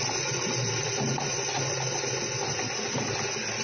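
Small cardboard box worked open by hand: a few light clicks and scrapes over a faint, steady hiss.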